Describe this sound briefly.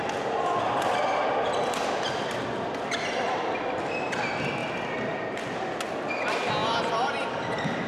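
Badminton rackets striking shuttlecocks, frequent sharp clicks echoing through a large sports hall over steady background chatter of many players.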